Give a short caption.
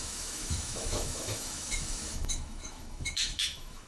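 Paws and claws of a dog stepping onto and around a hard pet food bowl, making scattered clicks and clinks.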